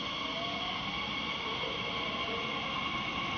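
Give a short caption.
Bombardier Talent 2 (class 1442) electric multiple unit pulling out of a station.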